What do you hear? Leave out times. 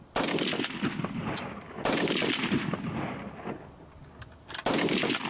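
Rifle shots.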